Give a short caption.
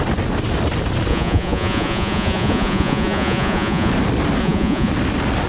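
Racing engines running continuously and loudly, with an engine note rising now and then as vehicles accelerate.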